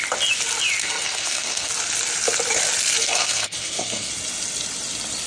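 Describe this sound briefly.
Onions frying in hot oil in an iron kadai over a wood fire.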